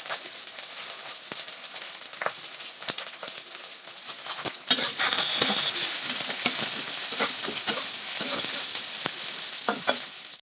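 Cubed brinjal frying in hot oil in a kadai, sizzling steadily. About halfway through a spatula starts stirring, the sizzle gets louder and is dotted with clicks and scrapes against the pan; the sound cuts off abruptly near the end.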